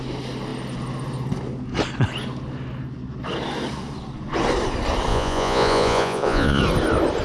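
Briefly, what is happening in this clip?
Traxxas Maxx V2 RC monster truck with a Castle 1520 1650kv brushless motor on 6S, driven in throttle bursts through grass. The motor whine rises and falls with each burst, over a steady low hum.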